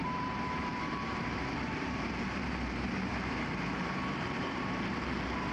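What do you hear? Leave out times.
CC 206 diesel-electric locomotive running as it hauls a passenger train along the platform: a loud, steady engine drone over a low rumble.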